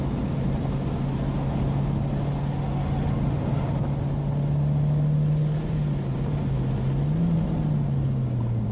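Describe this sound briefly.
Mitsubishi Lancer Evolution X's turbocharged 2.0-litre four-cylinder engine heard from inside the cabin at speed on a track, over steady road and wind noise.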